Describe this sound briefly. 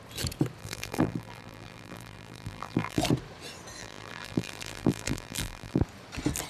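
Meat cleaver chopping up a cooked whole duck on a thick round wooden chopping block: a string of sharp, irregular chops.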